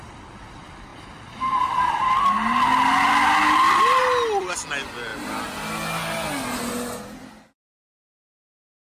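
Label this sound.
car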